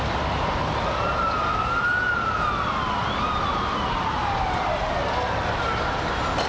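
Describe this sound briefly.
Emergency vehicle sirens wailing in slow rising and falling sweeps over a steady rumble of engines and traffic.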